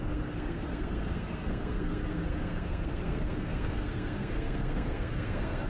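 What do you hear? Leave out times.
Busy city street traffic running past, with a steady rumble of passing cars and buses.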